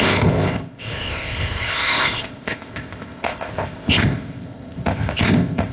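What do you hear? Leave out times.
Socket ratchet clicking and metal suspension parts clinking and scraping as the rear trailing arm of a Honda Integra is unbolted, in short takes joined by abrupt cuts.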